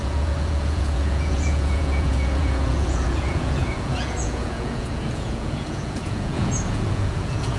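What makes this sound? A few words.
birds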